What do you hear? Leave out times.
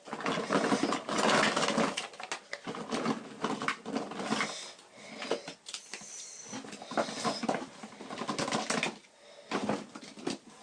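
Paper collector's lists and small blind-bag packets rustling and crinkling as they are handled and sorted, with irregular taps and clicks.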